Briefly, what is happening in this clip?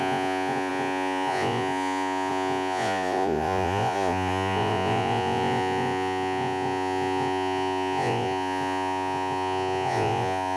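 New West 070 two-stroke chainsaw on a Stihl bar, ripping lengthwise along a log at full throttle under heavy load.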